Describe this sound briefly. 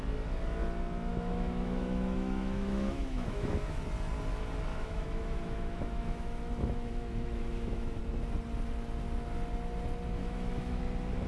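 Honda Civic Si's 2.0-litre K20 four-cylinder engine heard from inside the cabin while driving hard: its pitch holds, climbs and changes in steps several times as the gears and revs change.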